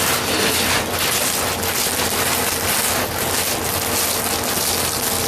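Thin clear plastic cover film rustling and crinkling in irregular bursts as it is handled and peeled off a diamond painting canvas.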